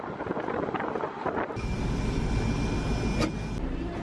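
Car driving along a road, its engine and road noise heard from inside the cabin; the low rumble comes in about two seconds in.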